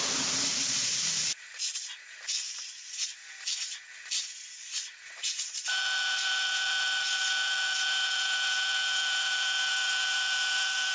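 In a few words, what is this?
plasma cutter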